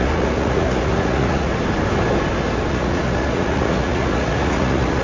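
Steady noise inside a Kanto Railway KiHa 310 diesel railcar under way. The underfloor DMH17 diesel engine drones, mixed with wheel-on-rail noise.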